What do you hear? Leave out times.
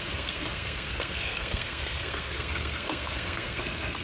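Rain falling, with scattered raindrops tapping close by at irregular moments over a steady low rumble and a steady high, thin tone.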